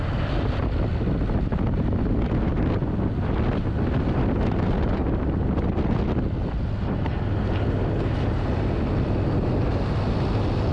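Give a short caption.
Motorcycle engine running steadily at cruising speed, mostly buried under heavy wind rush on the camera microphone.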